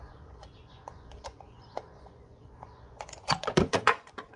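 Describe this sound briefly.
Light clicks and taps of plastic and metal as an ignition coil pack, its plug connector and a screwdriver are handled on an engine's valve cover.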